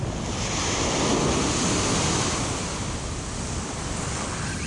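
Ocean surf breaking and washing up the beach, swelling about half a second in and easing off near the end, with wind rumbling on the microphone.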